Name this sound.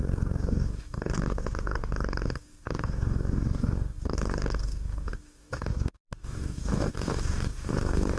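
cat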